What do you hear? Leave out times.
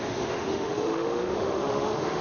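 Racing motorcycle engine at speed, heard from on board with steady wind rush: its note drops as the bike slows for a corner, climbs again in steps through upshifts, holds high down a straight.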